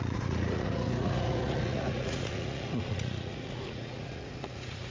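A motor vehicle's engine running as a steady low hum that is loudest in the first two seconds and then fades away. A short knock comes about three seconds in.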